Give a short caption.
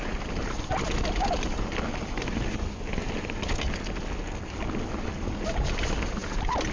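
Mountain bike riding fast down a dirt forest trail.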